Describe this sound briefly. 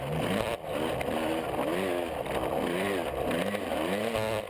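125 cc two-stroke motocross bike's engine revving hard at close range, its pitch climbing and dropping over and over as the throttle is worked around the dirt track, with wind rushing over the microphone.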